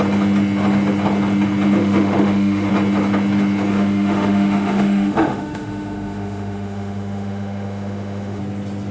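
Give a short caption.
Samsung Ecobubble front-load washing machine on a quick wash cycle: the drum motor hums as it tumbles the wet laundry, with a light clatter.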